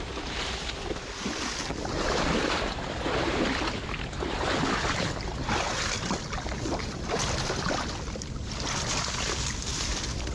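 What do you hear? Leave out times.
Rustling of grass and leaves with water sloshing, as someone pushes through wet, marshy vegetation.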